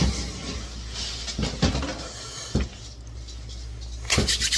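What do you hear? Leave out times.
Rubbing and a few short knocks close to the microphone.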